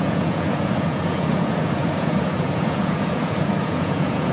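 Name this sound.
water jet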